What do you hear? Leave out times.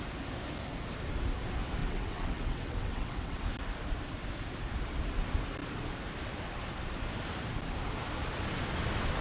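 RS-25 liquid-hydrogen/liquid-oxygen rocket engine hot-firing on a test stand.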